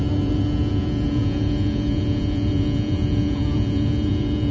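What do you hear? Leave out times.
Airliner's turbofan engine heard from inside the cabin over the wing: a loud, steady drone with a strong low hum and deep rumble, unchanging throughout.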